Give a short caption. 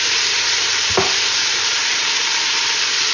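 Shrimp and chopped vegetables frying in a stainless steel pot, a steady sizzle.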